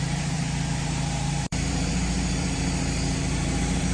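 Wood-Mizer LT15 portable sawmill's engine running steadily in the background as a log is being sawn, with a momentary dropout in the sound about one and a half seconds in.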